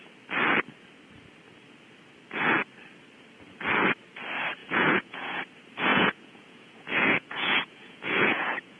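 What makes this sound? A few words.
barn owl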